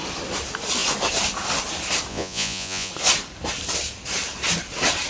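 Irregular soft crackling and rustling of dry banana-leaf litter, like slow careful footsteps, several small crackles a second with a few louder ones.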